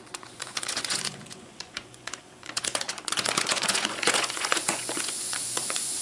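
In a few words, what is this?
aluminium foil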